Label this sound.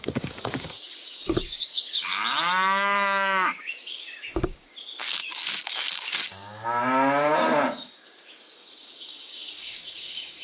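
cow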